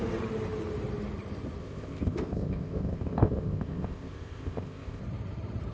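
Wind buffeting the microphone over the low running of a motorbike engine on the move, with scattered short knocks.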